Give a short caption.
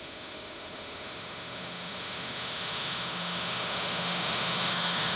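Multihog CX tractor driving with its front-mounted rotary snow broom spinning.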